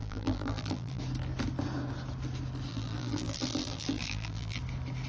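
Origami paper rustling and crinkling as hands fold and crease it: a run of small, irregular crackles and taps over a steady low hum.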